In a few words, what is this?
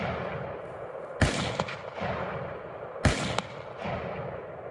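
explosion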